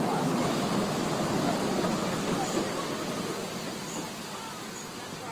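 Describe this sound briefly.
Small amusement-park train running along its track, heard from an open passenger car.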